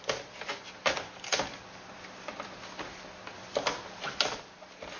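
Light clicks and knocks of plastic and metal as a laptop LCD panel is lifted and tilted out of its display back cover, about half a dozen separate taps.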